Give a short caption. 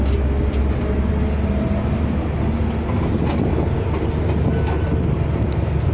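Iveco Stratos L 27 minibus heard from inside the passenger cabin while under way: a steady low engine and road drone whose pitch drifts slowly up and down, with scattered light clicks.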